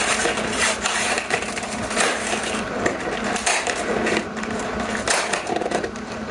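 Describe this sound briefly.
Fingers picking and prying at a cardboard advent calendar door: repeated short scratches, scrapes and small tearing clicks of card and paper, over a steady low hum.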